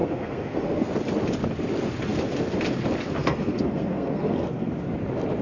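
Wind buffeting the microphone over a backhoe loader's running engine, with scattered knocks and rattles between about a half and three and a half seconds in as its bucket drops a carcass and wet mud into a trailer.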